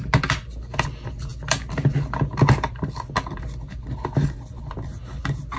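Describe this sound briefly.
A hand screwdriver working screws out of a toy R2-D2's plastic leg housing, with irregular clicks, scrapes and knocks as the plastic parts are handled.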